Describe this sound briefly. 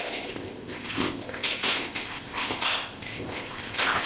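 Plastic flour packet crinkling and rustling as it is handled, torn open and shaken out over a steel plate, with many sharp clicks and crackles.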